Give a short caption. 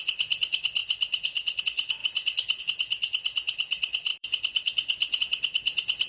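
Katydid (bush cricket, Tettigoniidae) stridulating.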